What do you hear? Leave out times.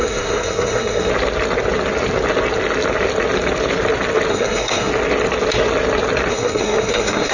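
Food sizzling steadily in a pot as a ladle stirs it, with a scattering of sharp clinks where the ladle strikes the pot.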